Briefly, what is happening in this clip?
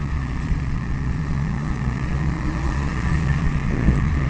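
Highway traffic going by, a steady drone of engines and tyre noise with cars and a semi-truck passing.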